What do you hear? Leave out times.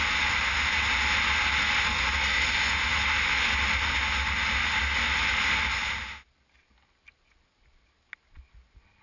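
Wind rushing hard over a helmet camera's microphone on a Suzuki V-Strom 650 motorcycle travelling at speed on a gravel road, with the bike's engine and tyres rumbling underneath.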